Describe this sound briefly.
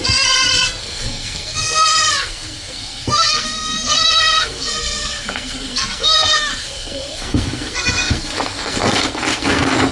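Goats bleating off and on, a dozen or so wavering calls, with a few sharp knocks.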